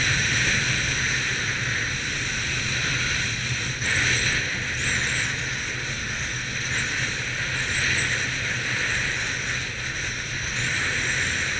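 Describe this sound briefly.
Steady rush of wind buffeting a body-worn camera's microphone during a fast ski descent, mixed with the hiss of skis running on groomed snow.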